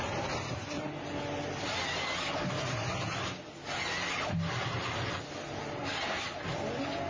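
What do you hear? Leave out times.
Forestry harvester at work.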